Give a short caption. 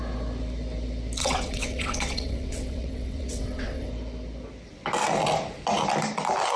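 A few faint clicks.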